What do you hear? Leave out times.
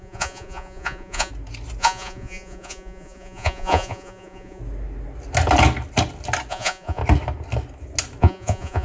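Hands handling parts inside an opened plastic speaker housing while working the battery pack free: irregular clicks, taps and small rattles of plastic and wiring.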